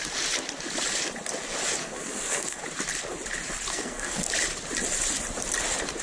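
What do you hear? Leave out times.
Wading through shallow marsh water among dry cattail stalks: irregular sloshing steps and rustling stalks, with wind noise on the microphone.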